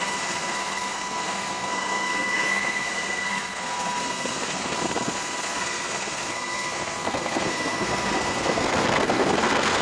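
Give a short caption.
MH-60R helicopter running with a steady high whine, heard from its open cabin door.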